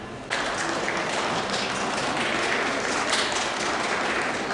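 A crowd applauding, starting abruptly about half a second in and continuing steadily.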